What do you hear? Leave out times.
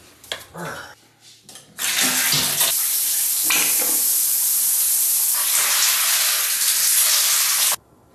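Water running from a tap while hands are washed.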